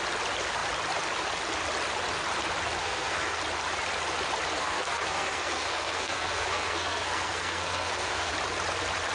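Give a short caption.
Creek water running in a steady, even rush.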